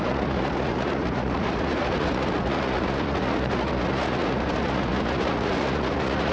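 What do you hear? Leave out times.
Loud, steady wind buffeting the microphone together with engine and road noise of a moving motorcycle.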